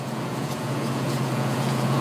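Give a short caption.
Steady low mechanical hum of running shop equipment, with light metallic clicks and taps as an air-test adapter is threaded by hand into the ICP sensor port of a 6.0L Powerstroke's valve cover.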